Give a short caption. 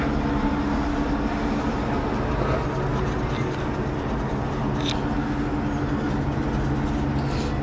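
Steady hum with several constant low tones inside a moving aerial cable car gondola cabin.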